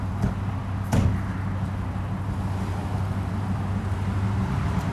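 A steady low hum under outdoor background noise, with a faint click about half a second in and a sharper knock just after a second.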